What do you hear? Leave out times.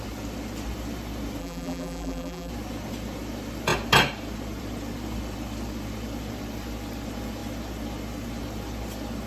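Steady kitchen hum with kitchenware clinks.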